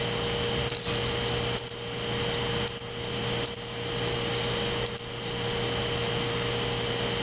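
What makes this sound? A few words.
mouse click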